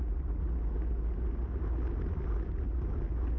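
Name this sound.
wind noise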